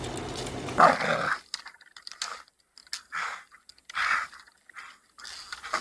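A dog barking a few times at uneven intervals, the first bark the loudest, after a short stretch of steady low background noise.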